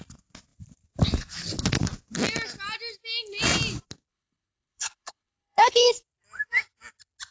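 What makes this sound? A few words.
phone handling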